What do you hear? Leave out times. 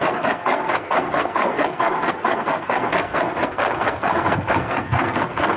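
Electric chaff cutter chopping green fodder grass: the motor runs steadily while the blades cut the fed stalks in a rapid, even chatter of cuts.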